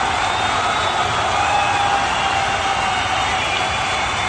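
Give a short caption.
Steady background crowd chatter.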